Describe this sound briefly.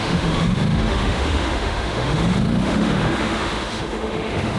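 Lexus LX570's V8 engine revving up and easing off in about three surges as the SUV pushes through deep muddy water, over the constant wash and slosh of water around the body.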